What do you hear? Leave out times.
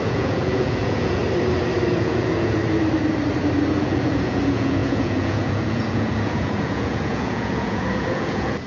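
An electric metro train passing by on the track.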